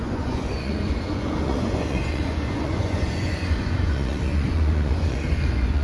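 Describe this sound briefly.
Double-stack intermodal freight cars rolling past at speed: a steady rumble of steel wheels on rail, with faint short high-pitched wheel squeals now and then.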